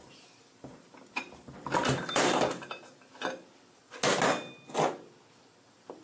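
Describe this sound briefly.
Heavy steel differential parts clanking and rattling against each other and a steel workbench as the differential is stripped: the crown wheel and carrier worked out of the housing and its bearings set down.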